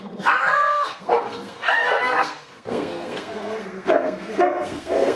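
Giant Schnauzer barking repeatedly at a decoy, in short calls that rise and fall in pitch.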